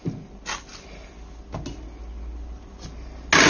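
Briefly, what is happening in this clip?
Scattered light clicks and taps of handling.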